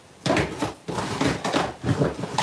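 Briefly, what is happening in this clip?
Someone rummaging through a pile of toys.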